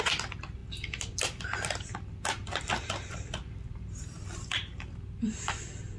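Plastic potato-chip bag crinkling in irregular sharp crackles as a hand reaches in and takes chips out.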